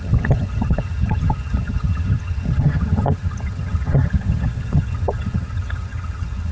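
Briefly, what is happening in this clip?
Underwater sound of a garden pond picked up through a GoPro's sealed waterproof housing.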